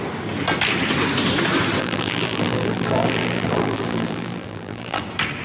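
Snooker balls clicking: a pair of sharp clicks about half a second in and another pair near the end, as cue tip meets cue ball and ball meets ball. Between the two pairs, indistinct voices.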